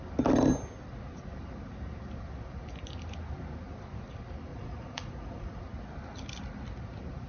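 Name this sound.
nail tool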